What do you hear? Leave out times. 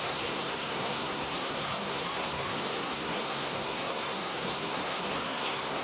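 Heavy rain falling steadily: an even, unbroken downpour that neither builds nor eases.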